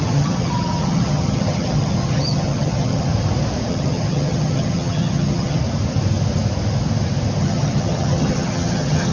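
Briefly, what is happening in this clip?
Steady outdoor background noise, a continuous low rumble.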